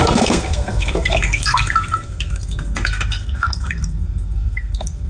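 Water sloshing and splashing as a hand sweeps through a shallow tub for about half a second, then scattered drips falling back into the water from a lifted, wet toy car.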